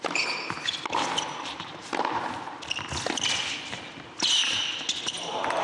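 Tennis serve and rally on an indoor hard court: sharp racket-on-ball hits and bounces about once a second. Short high squeaks of the players' shoes on the court come between them.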